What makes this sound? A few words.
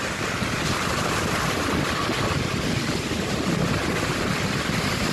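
ocean waves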